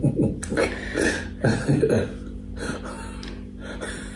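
Soft, breathy laughter from a couple in a run of short bursts over the first two seconds or so, then fading to quiet breathing.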